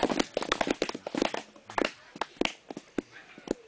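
A small group clapping, mixed with laughter at the start; the claps come irregularly and thin out over the last second or two.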